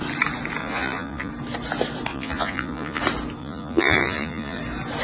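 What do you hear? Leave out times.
English bulldog snuffling and licking at food on a wooden floor: small wet clicks, smacks and chewing sounds.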